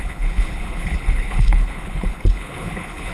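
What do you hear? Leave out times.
Wind rushing over the microphone of a camera on a downhill mountain bike riding fast down a dirt trail, a steady low rumble.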